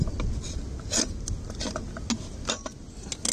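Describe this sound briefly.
Small metal clicks and light scraping from handling the parts of an opened electric clothes iron as it is reassembled.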